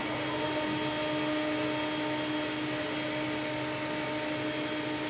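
CNC router spindle turning a half-inch Vortex finishing end mill at 18,000 RPM, taking a parallel finishing pass across the bottom of a pocket in acetal (Delrin): a faint steady hum.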